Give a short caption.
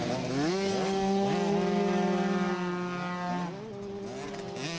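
Small two-stroke youth motocross bikes racing: engines revving hard.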